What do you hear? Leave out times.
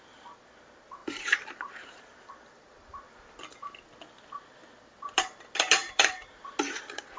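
Metal spoon and utensils clinking against a stainless steel stockpot, a canning funnel and a glass canning jar as apple pie filling is spooned into the jar.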